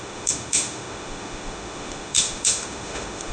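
Mini locking pliers being worked by hand: several sharp metallic clicks, mostly in close pairs, as the jaws snap shut and release.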